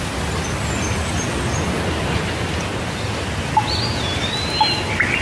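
Outdoor ambience: a steady low hiss, with a few short bird chirps and a brief wavering whistle in the second half.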